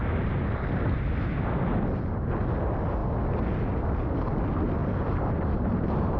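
Steady, loud wind rumble buffeting an action camera's microphone just above choppy sea, with rushing water beneath it.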